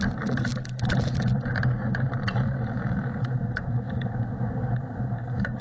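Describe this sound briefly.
Bicycle riding through snow: a steady low rumble from tyres and wind on the mic, with frequent clicks and rattles from the bike over bumps.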